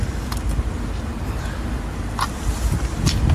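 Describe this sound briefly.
BMW 430i convertible's turbocharged four-cylinder engine idling with a low steady rumble, running smoothly. A few knocks sound over it.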